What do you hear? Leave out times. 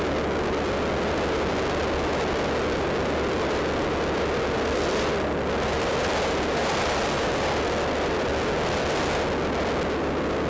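Light aircraft's piston engine and propeller droning steadily, heard loud from on board along with the rush of air.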